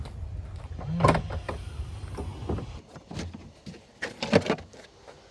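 Clunks and clicks of a BMW E90 M3's boot lid being opened and the boot floor panel being lifted to reach the battery: a louder clunk about a second in, then several light clicks and knocks. A low rumble underlies the first half and stops about halfway through.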